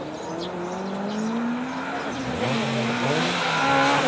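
Mitsubishi Mirage CJ4A gymkhana car's four-cylinder engine revving hard under acceleration, its pitch climbing. The pitch dips briefly about two and a half seconds in, then climbs again and grows louder near the end.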